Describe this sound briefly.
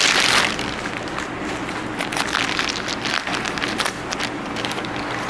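Clear plastic wrapping crinkling as a small satellite speaker is unwrapped.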